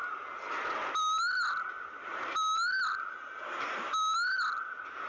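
A whistled call sounding three times, about a second and a half apart. Each is the same steady tone, bending up briefly near its end, over a steady hiss.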